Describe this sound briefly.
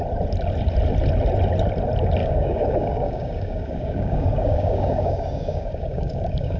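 Muffled underwater rushing and bubbling from divers' air bubbles.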